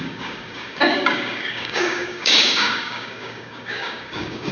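A rubber ring toy thrown onto a hard floor lands with a single sharp smack about two and a half seconds in, then fainter knocks as it bounces and rolls.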